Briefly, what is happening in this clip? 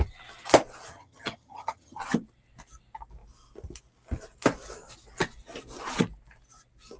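Shrink-wrapped cardboard hobby boxes of trading cards being handled and stacked on a table.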